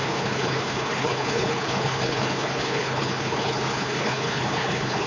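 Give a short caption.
Jeep Wrangler TJ engine idling steadily at about 1,050 rpm just after a cold start, heard from inside the cabin, with a steady even hiss over it.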